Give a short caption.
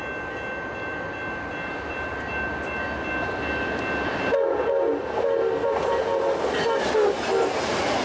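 Amtrak passenger train led by a P42 diesel locomotive approaching at speed, its horn held in a long, steady blast over a rising rumble.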